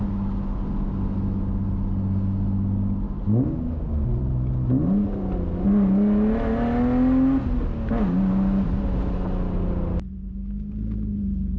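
BMW E36's inline-six heard from inside the cabin: running steadily, then a quick rise in revs about three seconds in and a longer climb in pitch as it pulls through a gear before easing off. Near the end it idles steadily at a lower level.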